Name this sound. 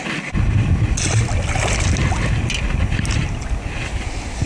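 wind noise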